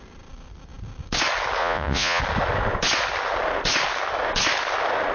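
Five shots from a 9mm Kel-Tec SUB-2000 carbine, fired semi-automatically a little under a second apart. Each sharp crack is followed by a trailing echo that dies away after the last shot.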